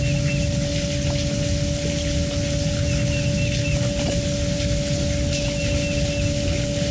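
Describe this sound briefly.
Outdoor ambience.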